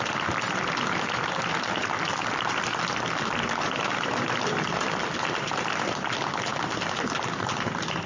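Crowd applauding, a steady dense patter of many hands clapping that eases slightly near the end.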